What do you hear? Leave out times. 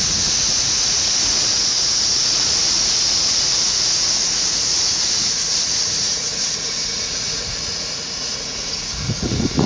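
DeWalt abrasive chop saw cutting through the steel shell of a scroll compressor.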